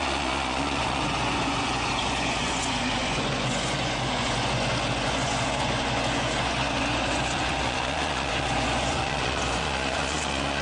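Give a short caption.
Tractor diesel engine running hard, pulling a loaded sugarcane trolley out of mud and blowing black smoke.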